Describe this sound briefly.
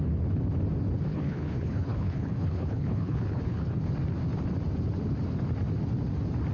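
Motorcycle riding along a loose gravel road, the engine running steadily at cruising speed under wind noise on the microphone.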